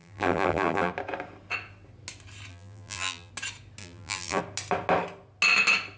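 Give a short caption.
A metal spoon mixing potato slices into a thick gram-flour batter in a plastic bowl, with irregular scrapes and clinks against the bowl.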